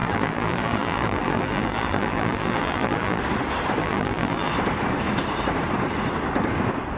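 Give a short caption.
A JR Freight DF200 diesel-electric locomotive approaching.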